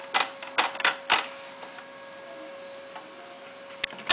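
A cloth-wrapped plastic squeegee swiped firmly across a vinyl laptop skin in four quick rubbing strokes, pressing the last soapy water out from under the skin. About four seconds in, a click and a short scrape as the squeegee and cloth are put down.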